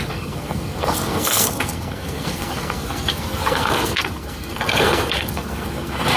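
A wet fishing net being hauled by hand into a wooden boat: several swishing, splashing bursts as the net comes in. The loudest comes near the end.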